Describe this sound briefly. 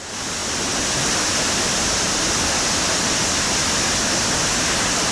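Swollen river pouring over a rocky waterfall: a loud, steady rush of whitewater.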